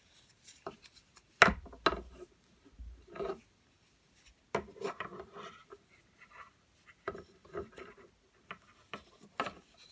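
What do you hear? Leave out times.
Wooden knitting needles tapping and yarn rubbing along them as yarn-over and knit stitches are worked, in irregular short clicks and rustles.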